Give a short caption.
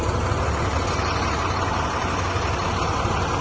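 A 2008 International 7400 grapple truck's diesel engine running steadily, with a strong, constant low hum.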